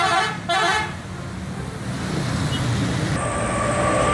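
Bus horn sounding two short blasts right at the start, followed by engine and road traffic noise. A long steady tone comes in over the traffic during the last second.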